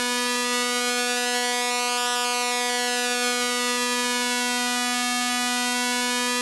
Sound effects > Objects / House appliances
Christmas Tree LED Electromagnetic Field Recording #004
Electromagnetic field recording of a Christmas Tree LED (Light Emitting Diode). The pickup coil is placed on top of the LED and it's capturing part of the sequence where LEDs are gradually changing intensity and color. Electromagnetic Field Capture: Electrovision Telephone Pickup Coil AR71814 Audio Recorder: Zoom H1essential